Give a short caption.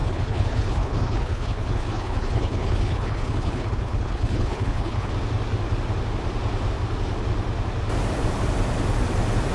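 Waterfall rushing steadily, a continuous noise of falling water.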